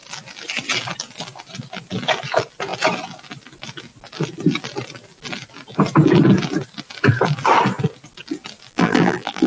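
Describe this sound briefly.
Kitchen handling sounds: scattered light clicks and rustles of containers and packaging being handled, with a few soft thuds.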